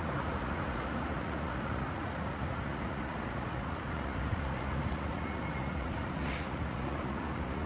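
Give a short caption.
Steady road traffic on a multi-lane highway: cars and trucks passing.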